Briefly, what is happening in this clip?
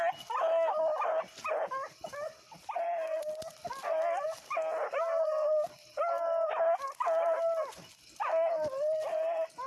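A pack of rabbit hounds baying while running a rabbit, several dogs calling over one another in quick, repeated notes.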